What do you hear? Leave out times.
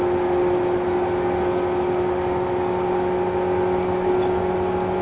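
Onboard running sound of a JNR 185 series electric train recorded at the gangway between cars: the MT54 traction motors hum at a steady pitch while the train runs at an even speed, over wheel and rail noise.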